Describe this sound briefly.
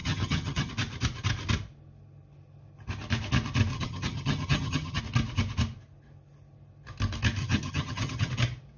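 Peeled bitter kola nut being grated on a flat stainless-steel hand grater resting on a wooden cutting board: quick, rhythmic rasping strokes in three bouts, with two short pauses between them.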